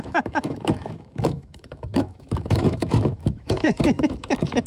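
A bass flopping in the bow of a plastic kayak, its body and tail slapping and thumping against the hull, a pair of shoes and a tackle box in quick irregular knocks.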